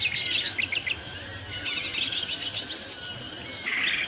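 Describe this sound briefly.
Tropical forest ambience: many birds chirping and trilling over a steady high-pitched insect drone.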